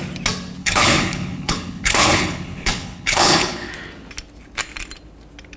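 Slide hammer pulling a pressed-in rear axle bearing out of a truck's axle housing tube. There are four heavy metal-on-metal strikes about a second apart, each ringing briefly, with a lighter click between them as the weight is slid back. A few small clicks follow near the end as the bearing comes free.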